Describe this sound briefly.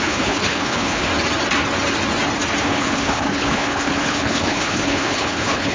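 HTL-125 soybean threshing machine running steadily while soybean plants are fed in and threshed: a constant hum over a rough, rushing noise from the drum and blower fan.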